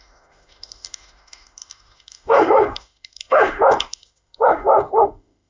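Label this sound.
dog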